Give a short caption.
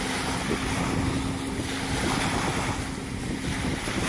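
Small waves washing and breaking on a sandy beach, with wind buffeting the microphone. A faint steady low hum runs underneath.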